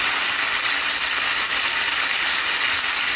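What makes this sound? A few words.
frying pan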